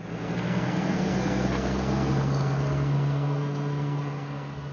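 Pickup truck engine running as the truck drives along a road and away, a steady low hum that fades near the end.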